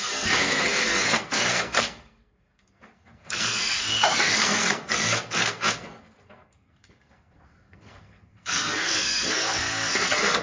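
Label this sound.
cordless drill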